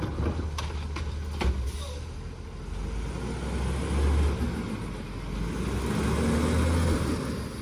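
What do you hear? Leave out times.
Autocar ACX front-loader garbage truck with a Curotto-Can arm.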